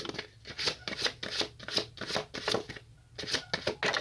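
Tarot cards being shuffled by hand: a run of quick, crisp card snaps and slaps, several a second, with a short pause about three seconds in.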